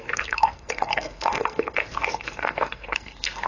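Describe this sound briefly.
Close-miked chewing of chewy tapioca pearls with the mouth closed.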